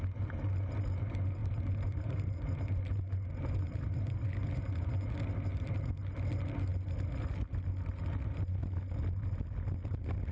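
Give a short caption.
Steady, loud low rumble of a bicycle ride over wet city pavement, picked up through a seat-post-mounted GoPro's sealed housing, with muffled road traffic mixed in.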